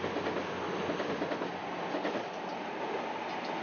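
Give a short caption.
Electric multiple-unit passenger trains running past on a multi-track main line.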